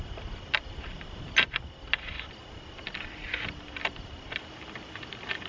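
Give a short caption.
Scattered light clicks and scrapes of Kreg Accu-Cut aluminium guide-track sections and connector bars being fitted together by hand, over low wind rumble on the microphone.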